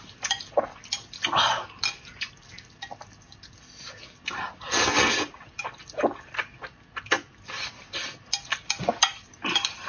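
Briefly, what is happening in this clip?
Close-up eating of saucy Samyang spicy instant noodles.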